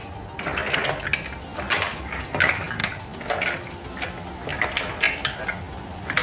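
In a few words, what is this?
mussel shells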